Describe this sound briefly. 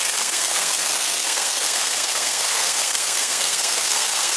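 Heavy rain pouring down on a yard and trees in a thunderstorm, a dense steady hiss with no thunder heard.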